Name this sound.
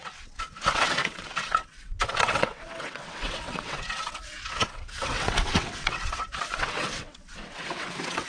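shovel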